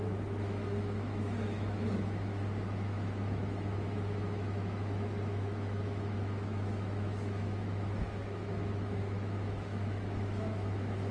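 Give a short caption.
A steady low electrical hum with a faint even background hiss, unchanging throughout.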